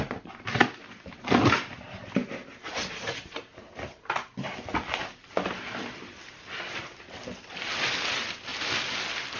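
Cardboard box being handled and torn open, with knocks and scraping of the flaps, then clear plastic wrap crinkling as a large LED panel is pulled out, and a dull thump near the end as it is set down.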